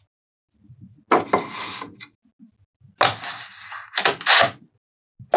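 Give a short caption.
Small magnetic balls clicking and snapping together as strips of them are set onto a magnetic-ball wall, with sharp clicks in quick runs and short stretches of rattling as the balls shift against each other.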